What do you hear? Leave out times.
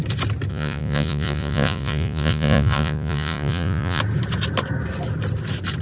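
Plastic knife and fork scraping and cutting through a glazed doughnut against the bottom of its box: a continuous run of faint scrapes and small clicks.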